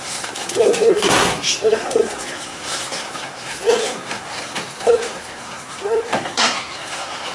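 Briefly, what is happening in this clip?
Airedale terriers eating from stainless steel bowls: metal bowls clattering as they are set down and nosed about, with a run of quick crunching and clicking as the dogs eat.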